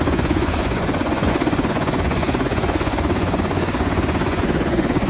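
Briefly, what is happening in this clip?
U.S. Navy Seahawk helicopter turning on the ground with its rotors running: a steady, unbroken rotor and engine noise.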